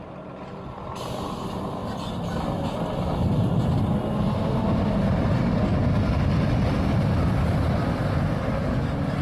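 Scania R480 tractor-trailer's inline-six diesel engine driving past, growing louder to a peak around the middle and easing off toward the end, with tyre noise on the road. A hiss starts suddenly about a second in and dies away over the next few seconds.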